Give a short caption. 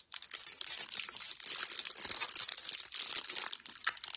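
Clear plastic wrapper of a snack cake crinkling softly as it is handled, in irregular bursts with short pauses between them.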